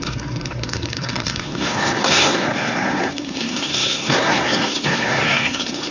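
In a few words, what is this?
stirring pan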